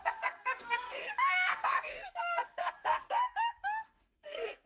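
Seagull calling loudly inside the house: a quick run of about eight yelping calls, each rising then falling in pitch, through the middle of the stretch.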